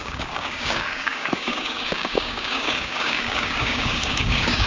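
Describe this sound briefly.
Mountain bike rolling off and gathering speed on a dry dirt trail: the tyres hiss and crunch on the loose sandy surface and wind noise on the microphone builds as it speeds up, with scattered knocks of the bike over bumps.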